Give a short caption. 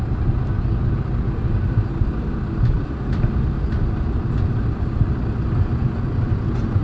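Street traffic: a steady low rumble of road vehicle engines running without a break.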